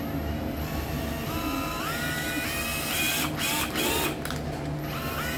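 Small motor of a 7.2 V cordless drill-driver run in a quick series of short trigger pulls, each a whine that rises in pitch as it spins up and then stops, with light clicks in between. It runs smoothly and quietly, a sign of a motor in good order.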